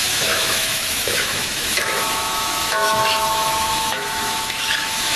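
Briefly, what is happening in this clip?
Chicken and vegetables sizzling in oil in a steel plow-disc pan (discada) over a propane burner, with a metal spatula stirring and scraping against the steel.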